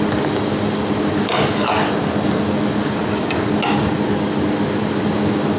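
Light clicks of tableware, a spoon knocking against a plate, over a steady background hum. There is a pair of clicks about one and a half seconds in, another about three and a half seconds in and one at the very end.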